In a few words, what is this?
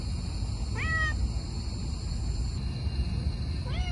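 cat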